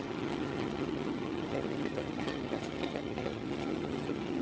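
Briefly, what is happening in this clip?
Locomotive-hauled train of maroon coaches and a Class 57 diesel locomotive passing: a steady rumble of wheels on rails, with scattered clicks as the wheels cross rail joints.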